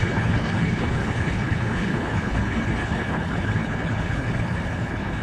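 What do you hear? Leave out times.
ÖBB Nightjet sleeper train rolling slowly across a railway bridge: a steady rumble of wheels on rails with a thin high squeal.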